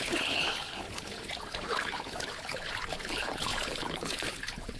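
Water splashing and trickling as a large stingray beats its wings at the surface against the side of a boat.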